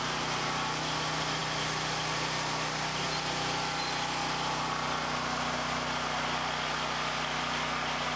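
Predator 9000-watt portable generator's gasoline engine running at a steady speed while carrying a whole-house load of about 4,000 watts (lights, well pump, fridges, freezers, ceiling fans), holding an even note without surging or bogging.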